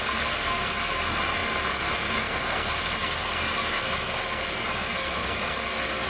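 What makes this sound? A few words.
band saw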